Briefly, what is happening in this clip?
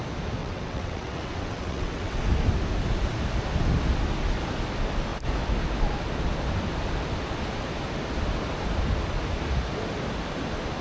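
Thompson Falls and the rocky river below it rushing: a loud, steady wash of falling and tumbling water, heaviest at the low end.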